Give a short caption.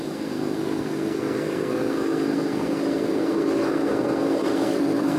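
Steady drone of a distant engine, growing gradually louder.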